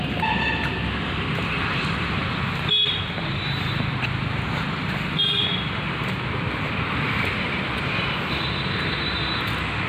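Steady road-traffic noise with two short vehicle-horn toots, about two and a half seconds in and again about two and a half seconds later; the first toot is the loudest.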